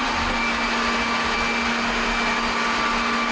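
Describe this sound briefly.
iLife robot vacuum cleaner running: a steady motor hum with a constant whine.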